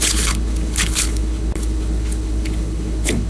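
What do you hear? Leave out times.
Thick slime squeezed and pressed flat by hand, giving irregular small sticky pops and crackles over a steady low hum.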